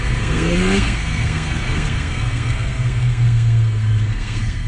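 Two-stroke snowmobile engine revving up about a second in, then running at a steady high speed under load, easing off near the end.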